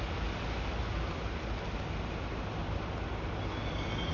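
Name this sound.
bus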